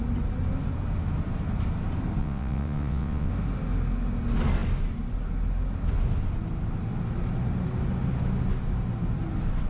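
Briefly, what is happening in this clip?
Scania L94UB/Wright Solar single-deck bus heard from inside the saloon on the move: its 9-litre five-cylinder diesel engine running over a steady road rumble, the engine pitch rising and falling as the bus speeds up and slows.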